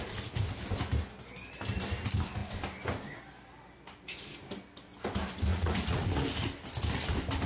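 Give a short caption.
A ferret scampering across a hard floor: quick clicks and knocks of its feet.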